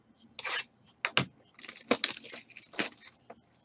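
Packaging of a 2018 Inception baseball card box being torn open by hand: a short rip, two sharp snaps, then a longer stretch of tearing and crinkling.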